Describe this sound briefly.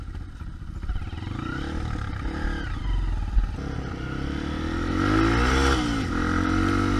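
Single-cylinder four-stroke Honda trail bike engine on the move, revving up and easing off several times over a grassy dirt trail. A couple of sharp knocks and rattles come from the bike over bumps.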